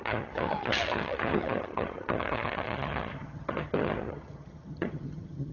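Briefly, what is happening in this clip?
Gunfire.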